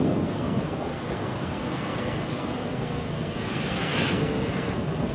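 Wind rushing over the microphone on a moving motorbike, with the bike's engine humming low underneath and a brief swell of hiss about three and a half seconds in.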